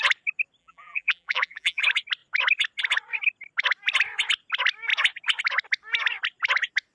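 Common quail (batair) calls from a hunting lure recording: quick, chattering bursts of short notes, repeating with brief gaps.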